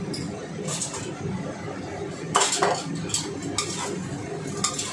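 Chopsticks and a utensil knocking and scraping against a stainless steel wok as noodles are tossed and stirred, with several sharp clinks, the loudest a pair about two and a half seconds in, over a steady low background noise.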